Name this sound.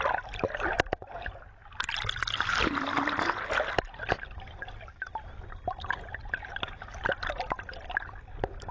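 water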